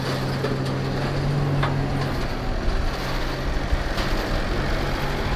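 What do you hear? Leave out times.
Diesel engine of a new Versatile 365 tractor running steadily as the tractor drives down off a lowboy trailer.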